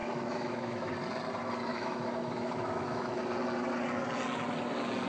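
Helicopter flying overhead, its rotor and engine a steady drone, mixed with wind on the microphone aboard a boat.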